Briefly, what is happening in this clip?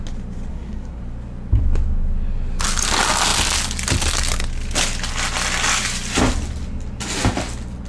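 Empty foil trading-card pack wrappers being crumpled and gathered up by hand.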